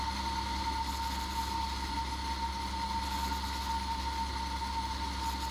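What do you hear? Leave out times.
A Cessna 172P's four-cylinder Lycoming engine and propeller droning steadily in the cockpit during flight, with a thin steady high whine held over the drone.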